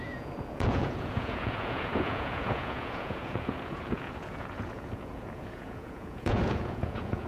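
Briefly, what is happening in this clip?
Aerial firework shells bursting.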